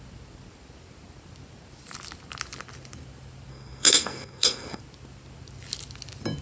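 Plastic piping bag crinkling and crackling as it is squeezed. Faint scattered crackles throughout, with two loud sharp crackles a little past the middle, about half a second apart.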